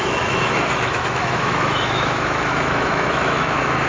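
A motorcycle's engine running steadily while riding in city traffic, mixed with wind and road noise and the engines of the scooters and motorcycles around it.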